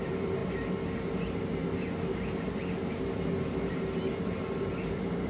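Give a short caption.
Glowforge Pro laser cutter running as it cuts cardboard: a steady drone of its fans, with short faint whines from the motors moving the laser head.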